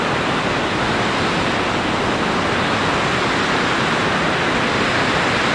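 Steady rush of white water from a mountain stream.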